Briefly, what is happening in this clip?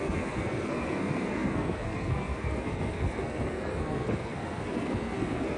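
Ocean surf washing steadily onto the beach, with wind gusting over the microphone.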